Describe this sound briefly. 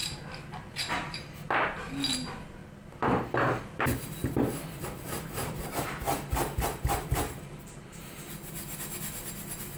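A rusty steel pipe wrench being taken apart by hand, with scattered clicks and light knocks of its metal parts.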